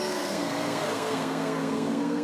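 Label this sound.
motorcycle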